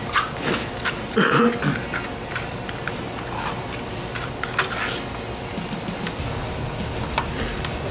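People eating barbecue chicken by hand: chewing and lip-smacking with scattered small clicks, and a brief louder sound about one and a half seconds in.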